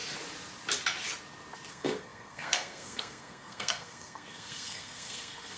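Metal tripod base of a bike repair stand being picked up and its legs swung open: a handful of sharp knocks and clicks from the tubes and leg joints over a rubbing, sliding sound.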